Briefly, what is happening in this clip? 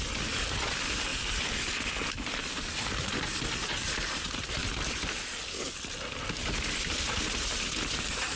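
Downhill mountain bike descending a rough dirt singletrack at speed: wind rushing over the microphone in gusty surges, mixed with tyres and bike rattling and crackling over the trail.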